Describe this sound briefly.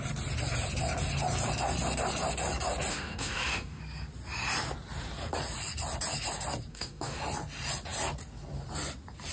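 Felt-tip sketch pen scribbling on paper: a scratchy rubbing of the nib going back and forth, with one sharp tap late on.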